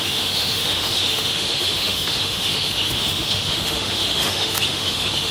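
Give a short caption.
A crate full of day-old broiler chicks peeping all at once, a dense, steady chorus of high, short chirps over a faint low hum.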